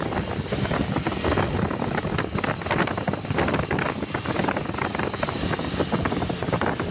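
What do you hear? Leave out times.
Loud wind buffeting the microphone of a camera on a moving two-wheeler, an uneven rushing rumble that gusts and dips, with the ride's road and engine noise mixed in.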